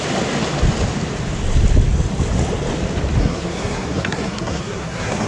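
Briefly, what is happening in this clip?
Sea surf washing steadily on a rocky shore.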